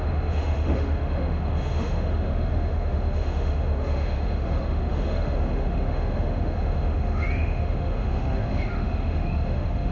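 Passenger train running on the rails: a steady low rumble, with short high-pitched wheel squeals repeating every second or so and a few shorter squeaks later.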